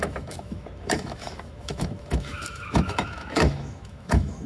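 Plastic rear bumper cover of a 10th-gen Honda Accord being pushed back onto its clips by hand: a run of sharp clicks and snaps that turn into louder knocks with a low thump in the last second and a half.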